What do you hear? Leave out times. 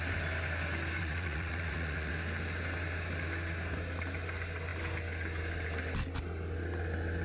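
Ford tractor's diesel engine running steadily under load as it drags a levelling implement through the mud of a flooded paddy field.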